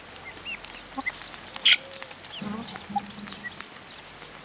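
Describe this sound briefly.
Small flock of young guineafowl and hens feeding, with soft scattered calls and chirps. Sharp taps are scattered throughout.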